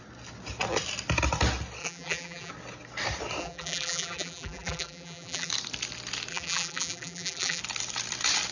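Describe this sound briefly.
A Magic: The Gathering VIP booster pack being opened by hand.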